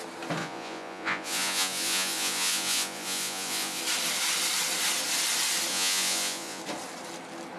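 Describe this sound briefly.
Water running, as from a tap, in two spells.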